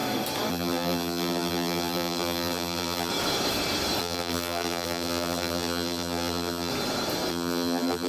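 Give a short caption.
Cabin sound of a Proterra ZX5 battery-electric bus under way: a steady electric drive whine over tyre and road noise.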